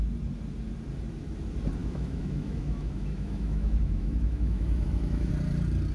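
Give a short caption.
Steady engine and road rumble heard from inside a car's cabin while driving through city traffic.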